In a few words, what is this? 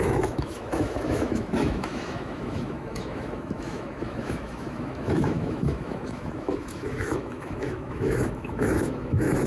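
fleshing knife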